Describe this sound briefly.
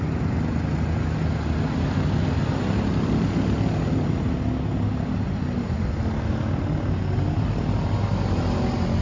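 ATV engine running under load on a mud trail.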